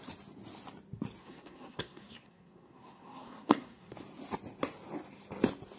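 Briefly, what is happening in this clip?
A cardboard shipping box being handled and opened: scattered sharp clicks, scrapes and tearing of packing tape and cardboard.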